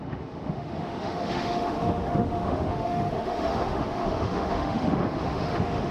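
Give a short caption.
Strong wind buffeting the microphone over storm waves surging against a rocky shore.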